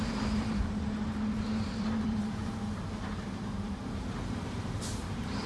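Bus engine and road noise heard from inside the cabin while driving: a steady low drone, with a short hiss about five seconds in.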